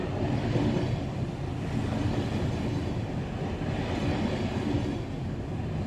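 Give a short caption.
ICE high-speed train rolling through the station.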